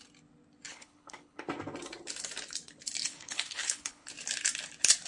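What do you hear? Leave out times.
Thin clear plastic protective film crinkling and tearing as it is peeled off an electric rotary shaver's head unit, with light clicks of the plastic parts being handled.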